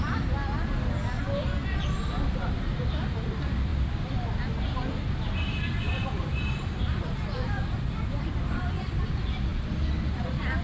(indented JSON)
{
  "title": "文昌公園, East Dist., Chiayi City - in the Park",
  "date": "2017-04-18 09:53:00",
  "description": "in the Park, Traffic sound, Bird sound, The voice of the market",
  "latitude": "23.48",
  "longitude": "120.46",
  "altitude": "42",
  "timezone": "Asia/Taipei"
}